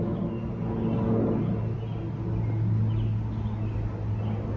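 Propeller airplane flying overhead, a steady low engine-and-propeller drone that swells slightly twice as it passes.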